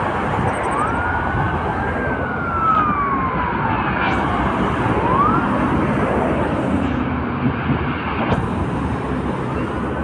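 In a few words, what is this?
siren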